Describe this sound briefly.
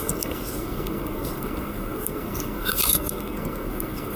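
Computer keyboard keystrokes and mouse clicks: short irregular runs of key taps and several single sharp clicks.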